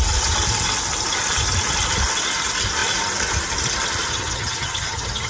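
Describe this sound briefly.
Fish sizzling as it fries in hot oil: the sizzle starts suddenly as the fish is lowered into the oil and keeps on steadily, easing slightly later.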